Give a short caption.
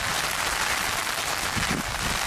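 Steady rain falling on a pond's surface, an even hiss of many drops striking the water.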